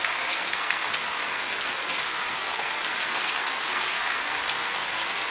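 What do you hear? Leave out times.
Steady rain falling on wet ground, a dense patter of drops throughout.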